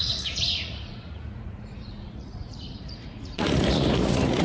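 Small birds chirping over a low outdoor rumble. About three and a half seconds in, a sudden loud rushing noise cuts in and takes over.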